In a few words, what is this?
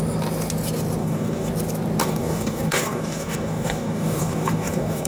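wire clips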